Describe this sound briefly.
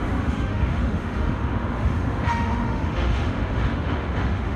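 BNSF grain train of covered hopper cars rolling across a steel truss bridge: a steady low rumble with a continual clatter of wheels.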